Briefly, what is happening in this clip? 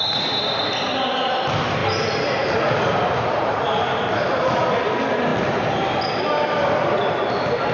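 Basketball bouncing on a gym's hardwood floor during play, among many overlapping voices of players and onlookers, echoing in a large hall.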